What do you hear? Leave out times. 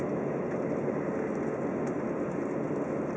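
Steady cabin noise of an Airbus A320 taxiing on the ground, the engines and rolling airframe blending into one even noise, with a few faint light clicks now and then.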